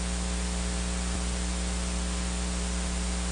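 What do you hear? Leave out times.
Steady electrical mains hum with a hiss underneath, an even buzz of many stacked tones that does not change.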